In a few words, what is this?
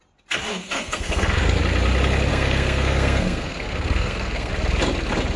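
tractor engine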